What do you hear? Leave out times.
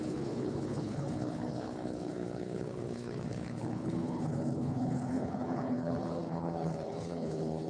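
Racing motorcycle engines, several bikes lapping a track, revving up and dropping back again and again as they slide through the turns.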